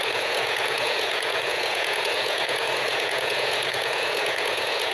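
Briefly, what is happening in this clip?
H0 scale model freight train rolling past on its track: a steady rumble of the wagons' wheels with a dense run of light clicks.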